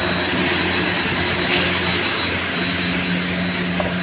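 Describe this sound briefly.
Steady machine drone: a constant low hum under an even hiss, with a faint high tone.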